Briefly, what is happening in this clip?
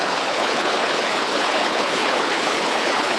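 The Breitach river rushing through a narrow rock gorge: a steady wash of whitewater that grows slowly louder.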